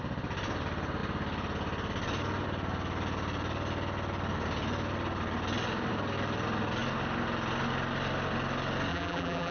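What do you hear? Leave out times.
Riding lawn tractor's engine running steadily as it pushes snow with a front plow blade, its engine note stepping up and down a little a few times.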